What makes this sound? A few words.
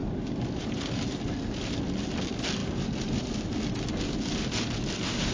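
rain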